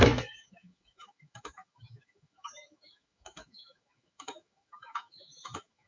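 A knock just after the start, then faint, irregular clicks and taps, about one or two a second.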